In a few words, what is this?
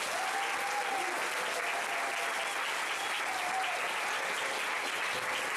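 audience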